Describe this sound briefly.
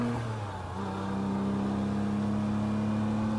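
Porsche 997.1 Turbo's twin-turbo flat-six engine heard from inside the cabin, running at full throttle with its pitch climbing steadily through the gears.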